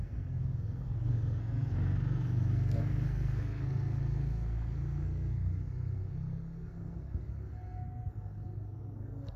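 Steady low background rumble with a faint hiss above it, running under the narration and never changing much.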